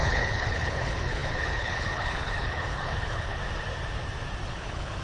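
A wide-body jet airliner's engines running at taxi power, a steady high whine over a low rumble and hiss, slowly growing a little quieter.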